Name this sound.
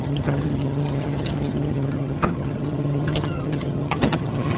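boat engine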